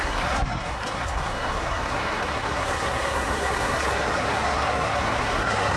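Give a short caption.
Case International tractor's diesel engine running steadily close by while pulling a mounted plough.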